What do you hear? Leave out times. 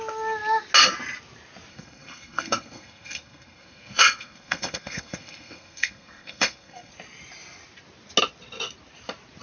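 A metal spoon knocking and scraping inside a metal cooking pot, with irregular separate clinks.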